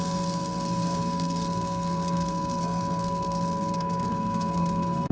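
Electrodynamic shaker driving a small salted square plate at a resonance: a steady high-pitched tone with fainter tones above and below, over a hiss of salt grains bouncing on the vibrating plate. It cuts off suddenly near the end.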